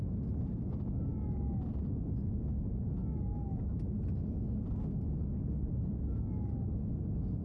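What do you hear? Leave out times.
Steady cabin noise of an Airbus A340-600 in its climb after takeoff: the four engines and the airflow make a loud, even rumble.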